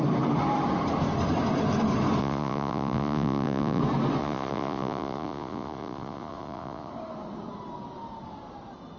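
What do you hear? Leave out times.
A Croydon Tramlink tram passes close by on its rails.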